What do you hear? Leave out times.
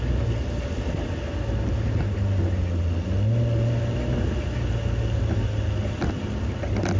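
A Jeep's engine running at low speed on a rough off-road trail, its pitch rising and falling with the throttle. Occasional sharp knocks.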